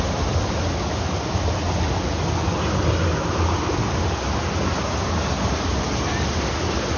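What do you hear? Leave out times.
Wind buffeting the microphone: a steady rushing hiss over a low, fluctuating rumble.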